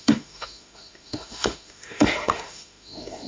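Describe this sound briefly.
Light clicks and knocks of a chainsaw's plastic housing and air filter being handled as the filter's wire clip is unhooked and the filter lifted off.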